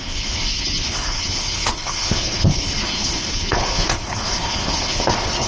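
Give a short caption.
Fireworks going off.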